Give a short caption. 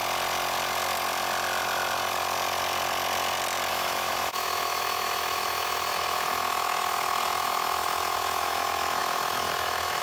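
Small 12 V portable tyre-inflator compressor running steadily, pumping air into a brake caliper to push its seized piston out.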